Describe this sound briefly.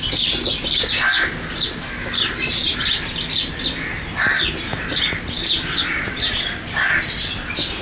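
Small birds chirping and twittering faintly and continuously.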